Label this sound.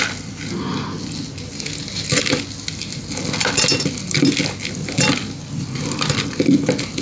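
soap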